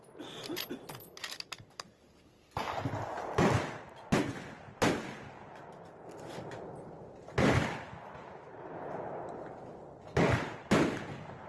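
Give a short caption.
Rifle fire on a firing line: many sharp shots from several rifles at irregular intervals, some in quick succession and some overlapping, each trailing off in a short echo.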